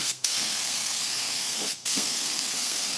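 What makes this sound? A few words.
spray gun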